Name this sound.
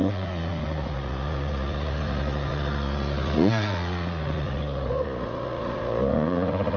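engine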